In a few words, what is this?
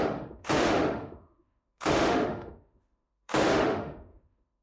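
rifle gunfire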